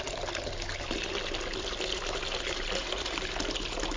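Water pouring in a steady stream from the mouth of a glass canning jar packed with vegetables into an enamel basin already holding water, splashing and bubbling as it lands. The jar is being drained of the hot water poured over the vegetables, a step in home canning.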